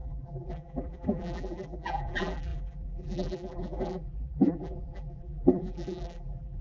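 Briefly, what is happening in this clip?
A wooden pestle pounding chilies with salt and vinegar in a ceramic bowl: irregular knocks and wet mashing, some strokes harder than others.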